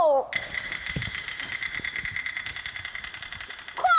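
A woman's sung phrase ends about half a second in. Then a fast, even roll of percussion strokes, about ten a second, runs over a steady ringing tone: the opera accompaniment's percussion.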